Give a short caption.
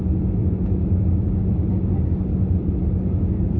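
Steady airliner cabin noise beside the wing on descent: the drone of the turbofan engine and rushing airflow, with a steady low hum over a deep rumble.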